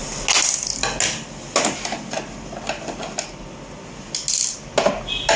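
Several irregular hard plastic clicks and knocks from handling an Epson LQ-310 dot-matrix printer as it is taken apart: the ribbon cartridge is lifted clear and a screwdriver is put to the case screws.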